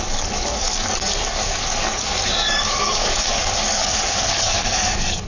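Hot oil sizzling and crackling in a small pan as beaten egg streams through the holes of a perforated spatula into it and fries. It cuts off suddenly near the end.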